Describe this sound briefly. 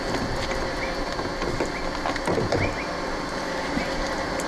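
Water running or being poured.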